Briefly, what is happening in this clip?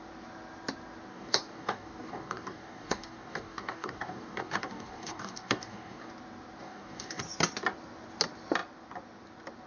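Irregular small clicks and taps of a plastic HDMI plug and adapter being handled and pushed into a USB capture card and a camcorder on a painted steel bracket.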